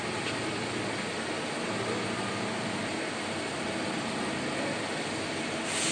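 Steady machine-shop noise of CNC lathes running. Near the end a louder hiss comes in.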